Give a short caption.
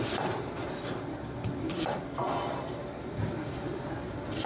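Kitchen knife cutting a red onion on a thick wooden chopping board.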